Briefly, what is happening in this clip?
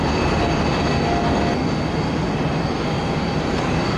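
Boeing 767-300 airliner's twin turbofan engines running at low taxi thrust: a steady rush with a high whine of several tones.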